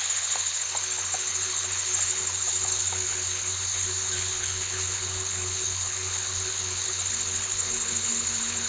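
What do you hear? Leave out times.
Insects chirring in a steady high trill.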